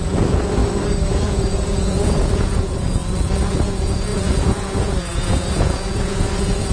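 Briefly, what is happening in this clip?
Quadcopter's electric motors and propellers humming steadily, heard from the camera on the drone itself, with heavy prop-wash buffeting on the microphone. The pitch wavers slightly as the drone hovers low and descends.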